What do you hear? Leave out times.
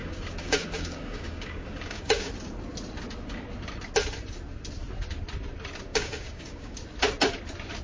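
Sharp clinks and knocks of stainless-steel boxes and trays being handled inside an open vending machine: about eight at irregular spacing, over a steady low hum.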